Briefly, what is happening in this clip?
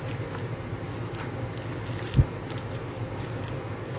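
A metal fork mashing peeled bananas in a bowl: soft squishing and scraping, with frequent small clicks of the tines against the bowl.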